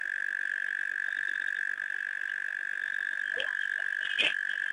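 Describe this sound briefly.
Night chorus of frogs and insects: a steady high-pitched trill that never breaks.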